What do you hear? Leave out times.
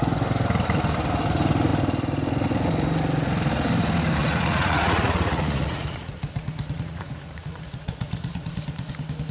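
Motorcycle engines running.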